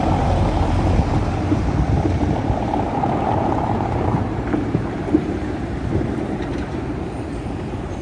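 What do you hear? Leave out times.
City street noise.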